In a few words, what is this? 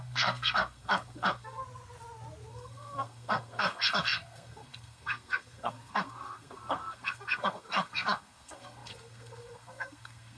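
duck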